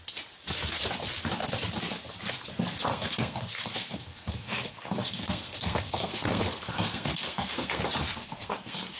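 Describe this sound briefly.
A litter of six-week-old puppies jostling and scrabbling around a feeding dish on a tile floor: a busy, continuous run of small clicks, knocks and scuffles.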